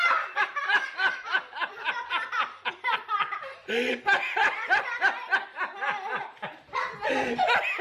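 Several people laughing hard together, a man and a woman among them, in quick runs of ha-ha-ha.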